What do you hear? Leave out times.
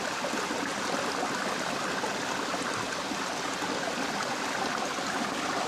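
Small waterfall and stream running over rock ledges and boulders: a steady, unbroken rush of water.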